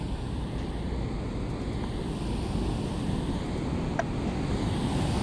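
Water pouring over a concrete dam spillway, a steady rushing sound that slowly grows louder. A short sharp click about three and a half seconds in.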